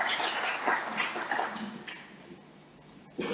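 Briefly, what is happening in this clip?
Audience applauding.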